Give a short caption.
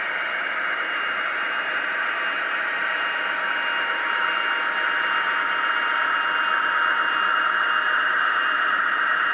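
Sound-equipped model diesel locomotive running, its sound decoder playing diesel engine sound through a small onboard speaker: a steady hiss with a few held tones through it, slowly getting louder.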